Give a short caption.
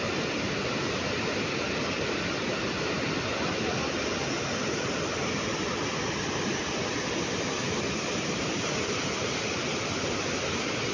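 Water released from a concrete dam rushing and churning in white water over rocks below it: a steady, unbroken rushing noise.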